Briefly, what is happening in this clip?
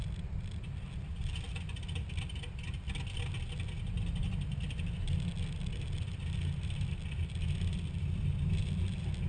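Car driving slowly, heard from a camera on its hood.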